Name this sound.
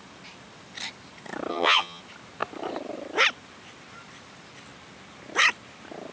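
dog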